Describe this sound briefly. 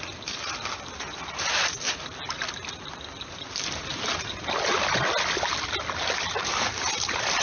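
A hooked catfish splashing in shallow river water as it fights and is landed at the bank.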